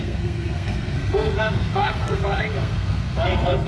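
Low, steady rumble of a field of dirt-track race cars circling slowly under caution, with indistinct voices over it.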